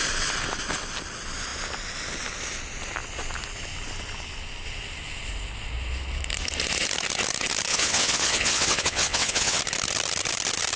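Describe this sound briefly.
Blue Star Gold ground fountain, a small youth firework, hissing as it catches.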